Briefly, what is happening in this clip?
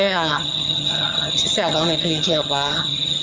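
A woman talking in Burmese over a steady high-pitched chirring of crickets.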